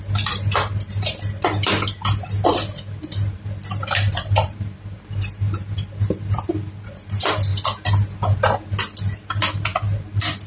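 Fingers and nails picking and scraping at a tight cardboard product box, irregular small clicks and scratches with a sharper snap about one and a half seconds in and another near the end, as the flap refuses to come open.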